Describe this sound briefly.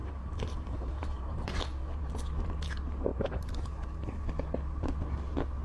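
Close-miked mouth sounds of a person eating a whipped-cream layer cake with a spoon: wet chewing with many scattered short clicks, over a steady low hum.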